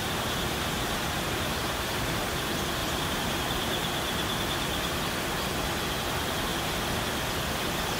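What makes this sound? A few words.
ambience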